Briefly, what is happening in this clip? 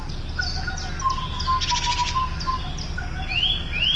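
Bird-like chirping and whistling.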